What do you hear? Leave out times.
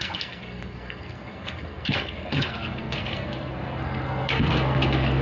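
Fish splashing in water in a plastic tub.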